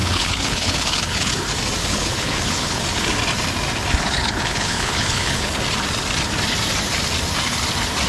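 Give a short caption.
Car-wash pressure washer running, its motor humming low with a steady hiss of spraying water over it.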